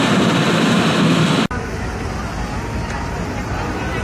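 Road and wind noise inside a moving car's cabin. About one and a half seconds in, it cuts off suddenly and gives way to quieter street noise with a low rumble.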